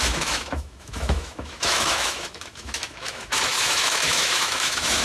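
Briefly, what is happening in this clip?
Wrapping crinkling and rustling as wrapped toy blasters are handled and packed into a cardboard box, with bumps against the cardboard.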